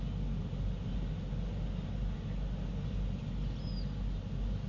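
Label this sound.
ambient rumble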